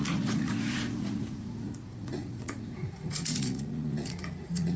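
Light metallic clicks and ticks of small repair tools and tiny screws against the internals of an opened MacBook Pro, a handful of sharp clicks clustered in the middle, over a faint steady hum.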